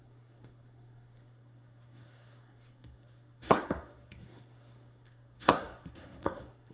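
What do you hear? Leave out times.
Large kitchen knife slicing down through watermelon rind and knocking on the cutting board: a dozen or so sharp chops, irregularly spaced, some in quick clusters of two or three.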